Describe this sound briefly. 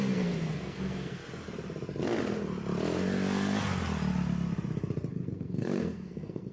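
A Honda CRF150R dirt bike's four-stroke single-cylinder engine being ridden hard. The revs climb and drop over and over, with several sharp bursts of throttle.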